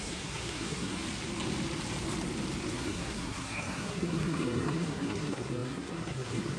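Steady low rumble and hiss of outdoor background noise, with a brief faint high peep about three and a half seconds in.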